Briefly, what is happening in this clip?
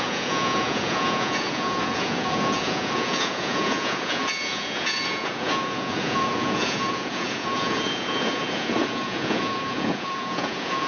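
Locomotive air horn blowing several long blasts, with short breaks, over freight cars rolling past.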